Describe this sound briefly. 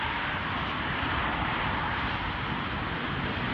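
Steady rushing noise of inline skating at speed: wind buffeting the camera microphone together with the skate wheels rolling on pavement.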